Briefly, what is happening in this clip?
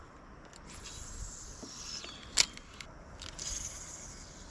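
Fishing rod and reel being handled aboard a plastic kayak: a few sharp clicks and knocks, about four in all, over a faint hiss and low rumble.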